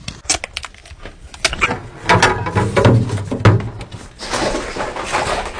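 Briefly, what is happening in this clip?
Refrigerator shelves, bins and body being handled: irregular knocks, clatters and rattles of plastic and metal parts.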